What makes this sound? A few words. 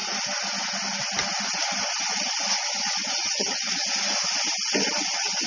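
frying food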